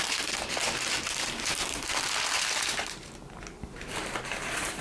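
Thin plastic bags of diamond-painting drills crinkling as a strip of them is handled. The crinkling is loudest for the first three seconds, then fainter.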